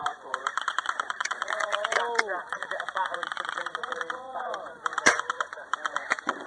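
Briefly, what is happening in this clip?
Airsoft guns firing during a skirmish: strings of rapid shots and separate single shots, heard as sharp clicks, with shouting voices in between.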